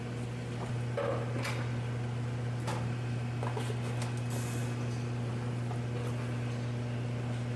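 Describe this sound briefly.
Steady low electrical machine hum, even in level, with a scattering of light clicks and knocks.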